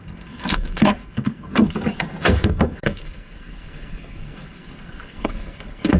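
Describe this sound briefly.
Knocks and clatter of gear being handled in a small fishing boat, with a lid bumped and closed.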